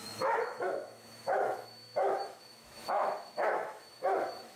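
Rottweiler barking repeatedly at a running upright vacuum cleaner, about seven barks, some in quick pairs. Under the barks the vacuum's motor spins up with a short rising whine at the start, then runs with a steady high whine.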